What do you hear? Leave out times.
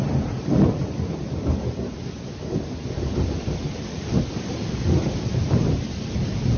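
Heavy rain with deep, uneven rumbling.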